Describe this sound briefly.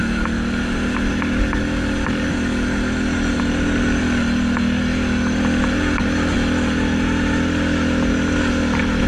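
ATV engine running under throttle over a rough dirt track.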